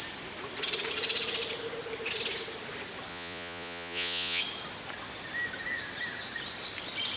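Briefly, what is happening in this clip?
A steady, high-pitched chorus of insects, with short, scattered scratching and rustling as a nine-banded armadillo roots in dry leaves and soil.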